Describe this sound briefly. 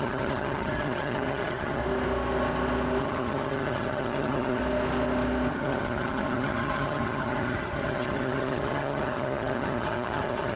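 Tugboat's diesel engine running hard at racing speed: a loud, constant drone with a deep rumble, over the rush of the churning wake alongside the hull.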